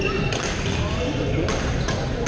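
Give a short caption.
Badminton rackets striking shuttlecocks in a large, echoing gym.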